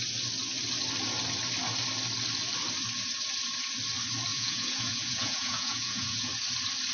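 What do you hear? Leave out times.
Red snapper heads frying in hot oil in a wok: a steady hiss of sizzling oil.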